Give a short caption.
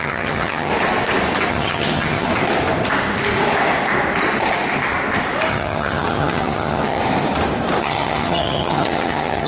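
Squash court sounds: frequent sharp knocks of squash balls against walls and floor and short squeaks of shoes on the wooden floor, with indistinct voices in the background.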